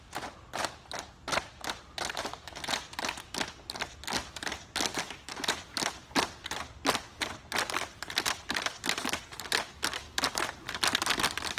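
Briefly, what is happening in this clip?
Tap shoes striking portable tap boards laid on a sidewalk: a group of tap dancers doing the Shim Sham routine.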